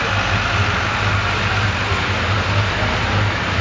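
Farmall H tractor's four-cylinder engine idling steadily at the starting line, a low, even hum that does not change.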